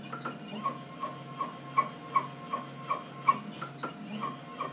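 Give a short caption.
Stepper motors drive the axes of a home-made CNC router built on a Proxxon KT150 cross table, moving the table through an all-axis sliding test with a steady pulsing whine.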